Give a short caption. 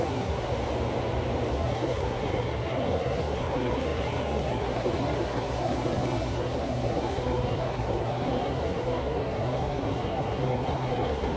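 Tobu 9000 series electric train running at steady speed through a subway tunnel. Its wheels, track and motors make a loud, even rumble.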